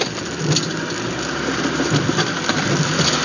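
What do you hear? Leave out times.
Land Rover Defender engine running at low revs as it crawls over rutted mud tracks, heard from inside the cab.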